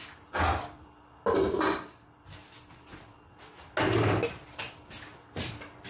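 Dishes and pots being handled and set down: three louder clatters, about half a second, a second and a half and three and a half seconds in, with lighter knocks between, over a faint steady hum.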